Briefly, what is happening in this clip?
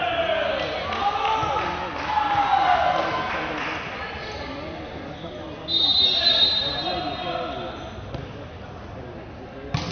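Volleyball rally.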